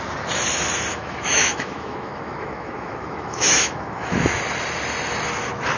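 A man breathing in and blowing out smoke from a blunt: a series of breathy hisses, with two short sharp ones about one and a half and three and a half seconds in, and a low bump of the phone about halfway.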